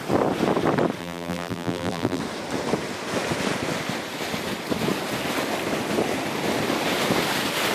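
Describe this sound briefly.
Small waves breaking and washing over shallow rocks, with gusty wind buffeting the microphone.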